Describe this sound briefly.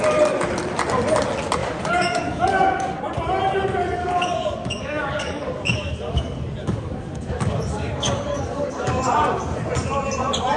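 Live basketball game in a large gym: the ball bouncing on the hardwood court, with players and spectators calling out throughout.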